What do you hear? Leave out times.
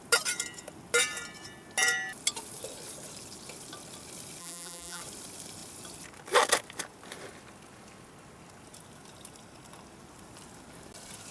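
Pulao being cooked in a pot.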